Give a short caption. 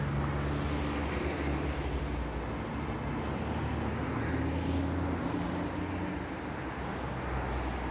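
Steady city street traffic: cars running past with a low engine hum.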